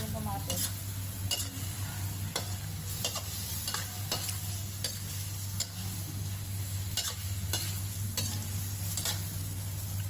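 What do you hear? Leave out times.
Metal spatula stirring squid pieces in a stainless steel frying pan, with frequent clicks and scrapes of metal on the pan over a steady sizzle of frying. A steady low hum sits underneath.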